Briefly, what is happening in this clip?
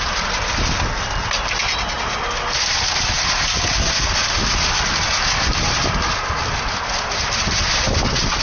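Street-cart cooking sounds: repeated light clicks and knocks of utensils over a steady hiss.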